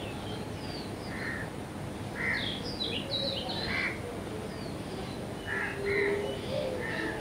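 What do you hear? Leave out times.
A chorus of wild birds chirping and calling, with many short calls overlapping throughout over a steady background hiss.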